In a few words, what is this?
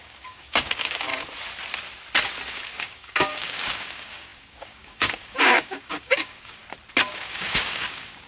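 insects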